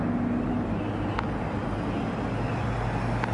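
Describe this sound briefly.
Heavy-duty pickup truck driving on a highway while towing a large trailer: a steady low engine drone over tyre and road noise.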